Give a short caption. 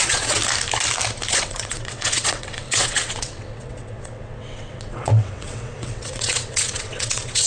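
Foil wrappers of hockey card packs being torn open and crinkled by hand.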